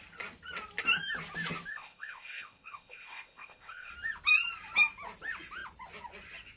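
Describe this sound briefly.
Several young puppies whining and whimpering in many short, high-pitched cries, in two spells with a lull between. Scattered rustling and a few knocks as they scramble about.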